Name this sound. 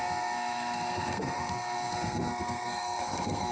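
hand mixer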